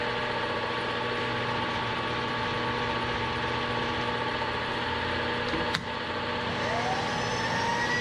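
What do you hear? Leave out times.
Milling machine running steadily with its spindle turning, a constant motor hum.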